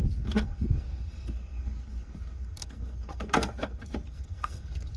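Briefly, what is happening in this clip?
Irregular clicks, clinks and light knocks of tools and parts being handled during reassembly, over a steady low hum.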